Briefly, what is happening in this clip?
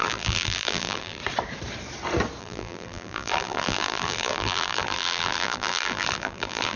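Paper rustling and crinkling in irregular bursts as a sheet of paper is folded and creased by hand and handled into an envelope.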